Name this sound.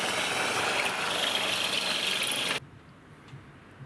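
drill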